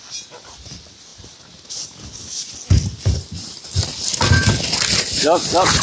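Low thuds and crunching in snow as the dog sled is readied, followed near the end by Siberian huskies yelping, the excited calls of sled dogs about to set off.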